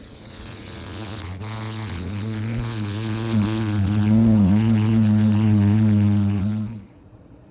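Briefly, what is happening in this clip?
Black horse fly held between the fingers beating its wings.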